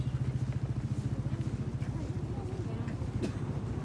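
An engine running at idle with a steady, rapid low throb, under faint chatter of people walking.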